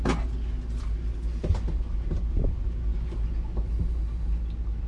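A steady low hum, with a few short knocks and taps as a cordless drill is handled and set against a fibreglass bulkhead. The drill is not yet running.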